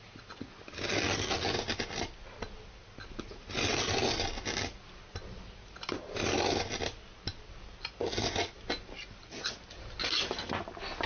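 Utility knife blade scoring through thick cardboard along a ruler in three drawn-out scraping strokes, followed by a run of sharp clicks and knocks as the cut board is handled.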